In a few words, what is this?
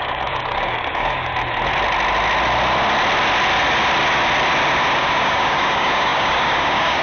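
tractor engine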